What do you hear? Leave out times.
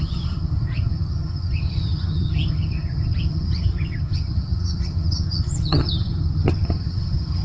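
Many small wild birds chirping and calling in quick, overlapping phrases over a steady high hiss and a steady low rumble.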